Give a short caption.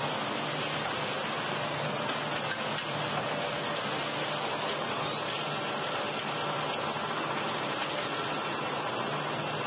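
Log-rounding lathe running steadily as its cutter head shaves bark and wood off a turning log.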